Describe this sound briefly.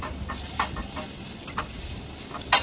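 Fork and spoon clinking and scraping against a ceramic plate in scattered taps.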